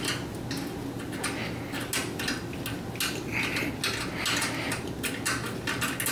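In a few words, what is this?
wire connector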